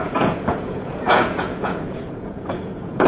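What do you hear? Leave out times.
Summer toboggan sled running along its steel track.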